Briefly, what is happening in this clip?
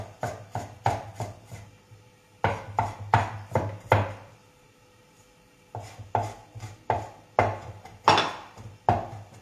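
Kitchen knife mincing garlic and mint on a wooden chopping board.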